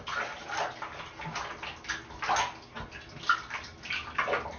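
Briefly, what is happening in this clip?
Water splashing and sloshing in a bathroom sink as hands rinse in it, in irregular bursts.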